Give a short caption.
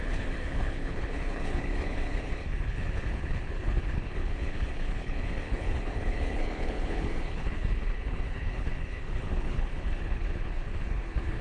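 Honda CRF300L Rally's single-cylinder engine running at road speed, heavily mixed with wind rumble on the microphone.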